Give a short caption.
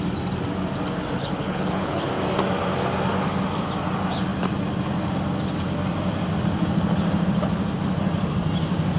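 Ford F250 Super Duty pickup's gasoline V8 running steadily.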